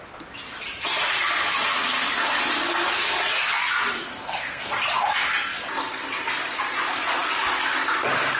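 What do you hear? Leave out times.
Whey splashing and trickling into a stainless steel cheese vat as fresh curd is scooped and pressed by hand into plastic moulds.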